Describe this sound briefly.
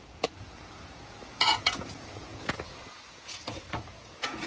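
Metal utensil clinking and scraping against a cooking pot.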